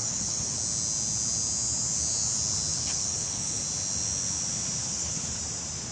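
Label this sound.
insect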